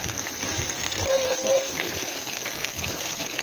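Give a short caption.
Heavy rain pouring steadily onto standing water and wet ground.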